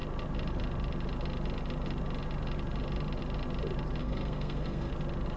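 Steady low background hum with a faint hiss, even throughout, with no distinct events.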